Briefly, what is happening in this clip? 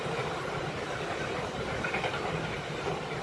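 Freight train of car-carrier wagons rolling past close by.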